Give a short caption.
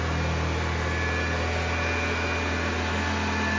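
1960 Hoover Convertible Model 31 upright vacuum cleaner running steadily.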